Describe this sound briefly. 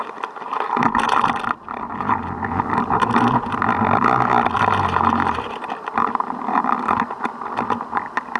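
Muffled underwater noise picked up by an action camera in its waterproof housing hanging on a jigging line: a steady rush with many small knocks and clicks against the housing. A low droning hum comes and goes beneath it, sliding in pitch a couple of times.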